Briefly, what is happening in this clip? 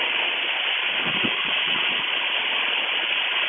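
Steady cockpit noise of a Piper Comanche 250 in descent.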